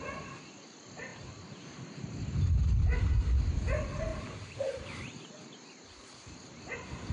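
Steady high-pitched chorus of crickets and other insects, with a few brief distant pitched calls and a low rumble about three seconds in.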